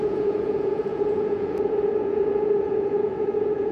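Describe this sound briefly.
Madrid Metro train running with a steady whine that holds one pitch, over the rumble of the train.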